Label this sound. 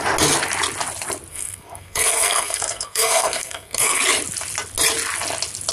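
spatula stirring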